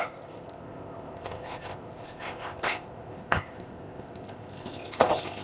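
Chef's knife chopping raw meat on a wooden cutting board: a handful of irregular knocks of the blade against the board, with a louder knock just over five seconds in.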